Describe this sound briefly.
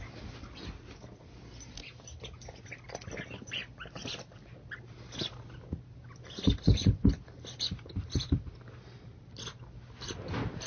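Small dog playing with a plush toy: irregular chewing, scratching and rustling sounds.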